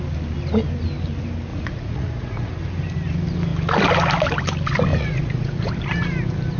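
A hooked fish thrashing and splashing at the surface of shallow canal water as it is pulled in on a hand line, with one loud splash about four seconds in and a few smaller splashes after.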